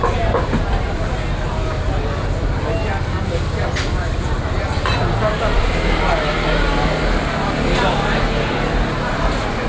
秀美市場, 新莊區, New Taipei City - Traditional marke
Traditional vegetable market, Binaural recordings, ( Sound and Taiwan - Taiwan SoundMap project / SoundMap20121115-29 )
15 November 2012, 17:59